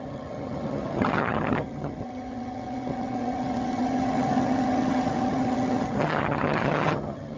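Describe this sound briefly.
Motorboat engine running steadily while the boat travels, with wind buffeting the microphone.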